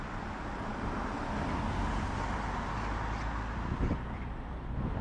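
Steady street traffic noise, with cars running on a nearby road.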